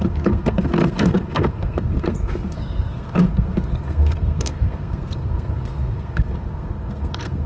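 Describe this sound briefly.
BMW 135i's plastic cabin air filter cover being set back in place and pressed down by hand: a run of plastic clacks and knocks.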